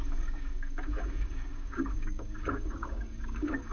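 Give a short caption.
Small fishing boat on the water: waves slap and knock irregularly against the hull over a low rumble of wind on the microphone. A low steady hum, which shifts pitch now and then, runs underneath.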